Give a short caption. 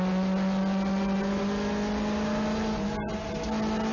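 Mazda Miata's four-cylinder engine at high revs, heard from inside the cabin on track.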